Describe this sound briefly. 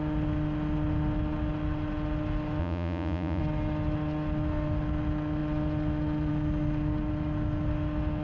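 RC motor glider's electric motor and propeller running steadily at climb power, a steady whine with a rush of wind over the airframe-mounted microphone.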